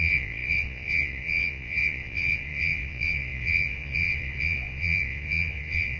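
A single cricket chirping steadily at one pitch, a little over two chirps a second, with a faint low hum underneath.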